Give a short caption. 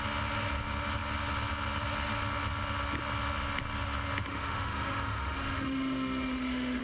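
Motorcycle engine running at a steady cruise, its hum drifting gently up and down in pitch, under a constant rush of wind noise.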